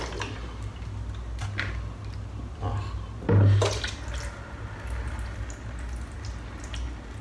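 Soy sauce pouring and dripping from upturned plastic bottles into a plastic basin of marinade, with a few sharp knocks as bottles and basin are handled, the loudest a little past three seconds in. A low steady hum runs underneath.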